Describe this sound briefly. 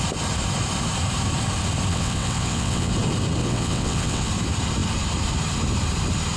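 The 13 HP Honda single-cylinder engine of a band sawmill running steadily.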